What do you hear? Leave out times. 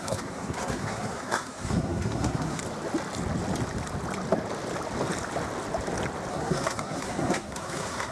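Wind buffeting the microphone, with choppy water splashing against a small boat's hull.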